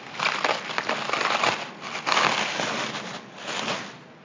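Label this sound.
plastic wrap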